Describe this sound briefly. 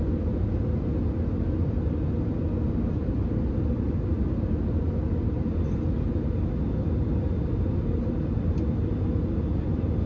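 Steady cabin roar of an Airbus A320-216 in descent on approach to landing, heard from a seat by the wing: the CFM56-5B engines and the rush of air over the fuselage make a deep, even noise that does not change, with a faint high tone above it.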